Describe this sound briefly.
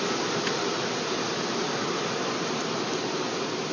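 Automatic car wash water spray hitting the car's windshield and body, a steady rushing noise heard from inside the car.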